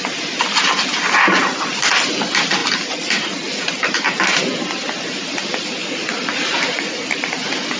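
Handling noise from an LED turn-signal vest and its small wireless remote: scattered clicks and taps with soft rustles over steady hiss, including a soft knock about a second in and sharper clicks a little later.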